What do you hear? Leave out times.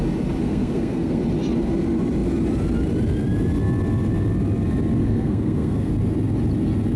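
Boeing 737-800's CFM56 jet engines and cabin noise heard from inside the cabin while taxiing: a loud, steady rumble.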